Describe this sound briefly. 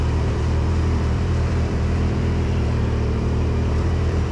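ATV engine running steadily while riding.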